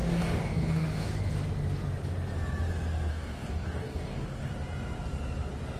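A 2009 Orion VII NG hybrid bus with a Cummins ISB engine and BAE Systems HybriDrive running: a steady low engine drone under a thin high whine from the hybrid drive that falls slowly in pitch.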